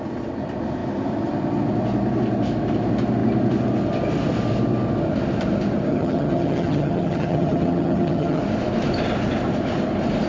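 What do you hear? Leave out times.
Mercedes-Benz Citaro Facelift city bus engine running while the bus stands at a stop.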